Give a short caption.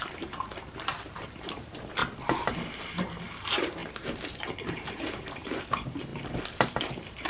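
Two people eating fried chicken: chewing and biting into the pieces, heard as steady mouth noise with many short, irregular clicks and crackles.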